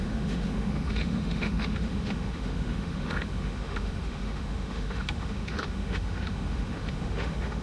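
A person chewing a big mouthful of burger close to the microphone: soft, irregular wet clicks and smacks over a low steady hum.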